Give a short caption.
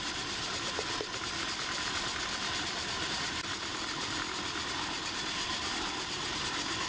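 Drill press running steadily while a small bit bores through a small metal ball held in a machine vise; the ball was annealed so that it can be drilled.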